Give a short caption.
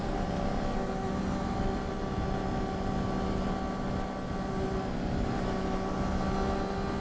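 Triumph Street Triple 675's inline three-cylinder engine running at highway cruising speed.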